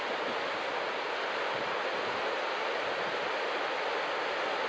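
Ocean surf breaking and washing ashore: a continuous, even hiss with no single wave standing out.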